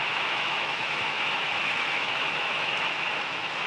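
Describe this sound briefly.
Heavy wind-driven rain pelting the RV's windows, door and roof, heard from inside: a steady, even rushing noise with a few faint taps.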